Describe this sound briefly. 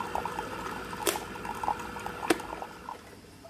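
Single-serve brewing machine dispensing hot water into a cup.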